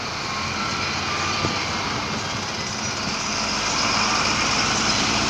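Road traffic on a city street: a steady wash of engine and tyre noise that grows louder in the second half, with a few short high tones near the end.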